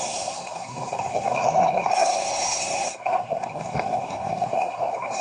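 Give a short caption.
Scuba diver breathing through a regulator underwater.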